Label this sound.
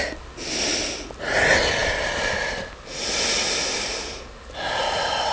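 breathing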